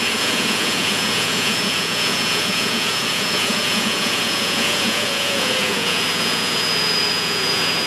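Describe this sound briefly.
Homemade combuster-fed turbocharger running like a small jet engine: a loud, steady rush with a high, constant turbine whistle over it. It is being fuelled through a single fuel injector during a fuel-flow test.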